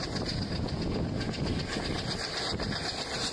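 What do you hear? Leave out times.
Train running along the line, a steady loud rush of wheel and rail noise with wind buffeting the microphone.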